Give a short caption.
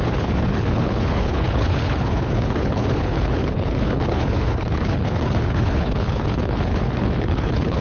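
Steady, loud wind rushing over the microphone of a Honda ADV 150 scooter ridden at about 110 km/h, with the scooter's engine running underneath.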